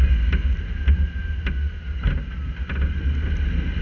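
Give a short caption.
Car driving on wet streets heard through a hood-mounted camera: a steady, muffled low rumble of road and wind noise on the housing, with scattered sharp ticks of raindrops striking the camera.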